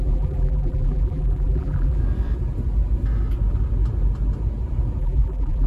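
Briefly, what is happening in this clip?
Steady low rumble of a car driving along a road: tyre and engine noise.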